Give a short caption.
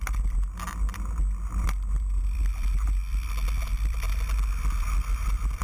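Wind buffeting the microphone of a camera riding on a mountain bike: a loud, steady low rumble, with constant rattle and clatter from the bike and its tyres going over rough, stony dirt trail.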